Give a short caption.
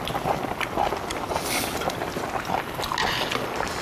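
A man chewing a mouthful of chicken, with scattered small wet clicks.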